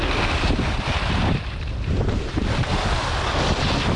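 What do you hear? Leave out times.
Wind rushing over the microphone of a skier moving fast downhill, mixed with the scraping hiss of skis carving on hard-packed snow.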